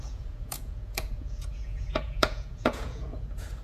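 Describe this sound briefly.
Small screwdriver clicking against the speedometer's retaining screws on the back of a Subaru SVX instrument cluster as they are undone.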